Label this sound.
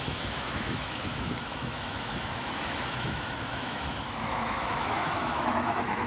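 traffic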